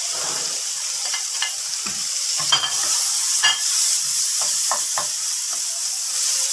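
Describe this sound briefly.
Cubed potatoes sizzling steadily in hot oil and spices in a frying pan, stirred with a spoon that scrapes and clicks against the pan now and then.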